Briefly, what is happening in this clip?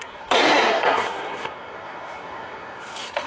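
Fireworks.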